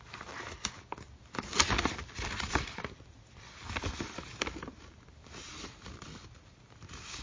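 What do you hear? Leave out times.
A folded paper instruction leaflet rustling and crinkling as it is handled and unfolded, in irregular bursts with a few sharp crackles.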